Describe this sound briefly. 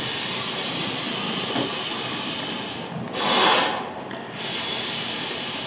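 Deep, slow breaths drawn through a snorkel fitted with a P2 breathing filter, the air hissing through the tube.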